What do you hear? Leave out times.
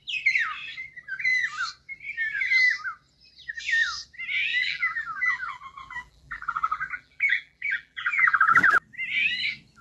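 Golden oriole calls: a long run of short, harsh, squawky and chattering notes, one after another.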